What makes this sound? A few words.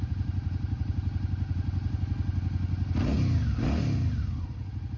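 motorcycle exhaust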